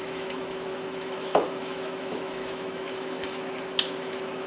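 Two short knocks, about one and a half seconds in and again near the end, as a metal box grater is handled and set against a plastic cutting mat on a wooden board, over a steady low hum.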